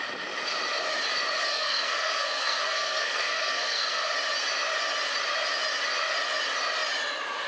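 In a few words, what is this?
steam locomotive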